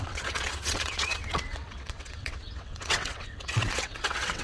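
Parts of a satellite dish kit being handled and sorted from the box: scattered light knocks, clicks and rustles.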